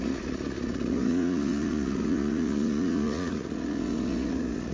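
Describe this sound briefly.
Freshly rebuilt Yamaha YZ250 250cc two-stroke single-cylinder engine being ridden, its revs rising and falling continually with the throttle.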